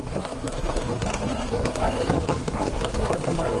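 Small electric car driving over rough dirt ground: a steady rumble of tyres and a loose rattling of the body, with wind on the microphone. A person's wavering voice comes in during the second half.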